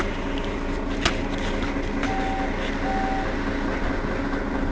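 Mercedes-Benz Citaro city bus idling at a stop, its rear-mounted diesel engine running steadily. Two sharp clicks come just after the start and just over a second in, and two short beeps sound about halfway through.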